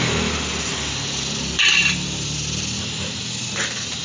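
A single sharp click about two seconds in, then a fainter one near the end, over a quiet steady background.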